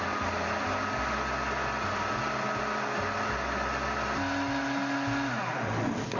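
Electric countertop blender running steadily, puréeing vegetables for a soup.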